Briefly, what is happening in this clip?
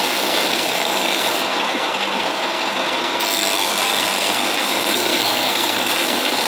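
Bench belt-and-disc sander running steadily while a piece of horn is ground against the sanding disc. The grinding hiss grows harsher and eases off at times as the horn is pressed on and lifted away.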